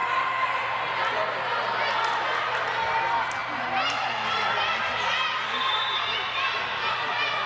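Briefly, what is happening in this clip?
Volleyball rally on a hardwood gym court: the ball is struck and bounces on the floor, over players calling and spectators shouting.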